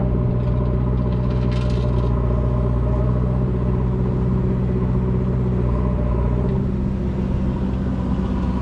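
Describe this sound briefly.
Diesel engines of a farm tractor and a backhoe loader running steadily side by side, a deep continuous engine hum.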